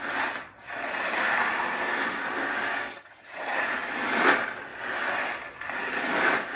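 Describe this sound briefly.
Homemade paper-plate ocean drum tilted back and forth, its dry filling sliding across the plate in a surf-like hiss.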